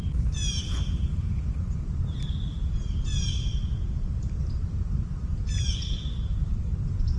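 A bird calling several times, short calls a couple of seconds apart, over a steady low rumble of outdoor noise.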